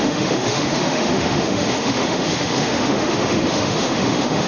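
Indian suburban electric local train's coaches running past: a steady rumble of steel wheels on the rails with repeated clacks over the track joints.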